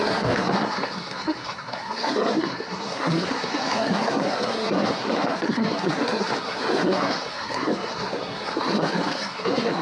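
Small sea waves lapping and gurgling against the rock at the foot of a sea cliff, in uneven little sloshes.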